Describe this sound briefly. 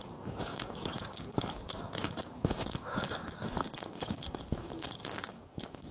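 Crackly handling noise from a hand-held phone rubbing and knocking against its microphone while walking: irregular clicks and scrapes.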